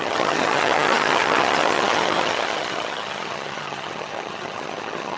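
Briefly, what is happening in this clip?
Ocean waves washing in on a sandy beach.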